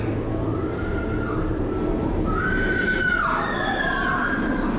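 RMF Dragon roller coaster in motion, heard from a rear seat: steady rumble and wind noise, with several high-pitched squeals that hold one pitch and then drop away, about a second in, around three seconds in and near the end.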